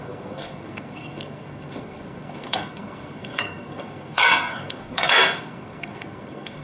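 Eating utensils knocking against dishes: two light clicks, then two louder, briefly ringing clinks about a second apart near the middle.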